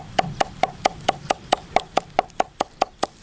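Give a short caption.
Knife chopping green onions on a wooden board.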